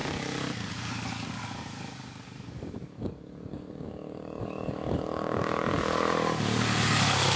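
Suzuki DRZ400 dirt bike's single-cylinder four-stroke engine running off-road, quieter in the middle and growing louder toward the end as the bike comes close and passes. A few light clicks and clatters come in the middle.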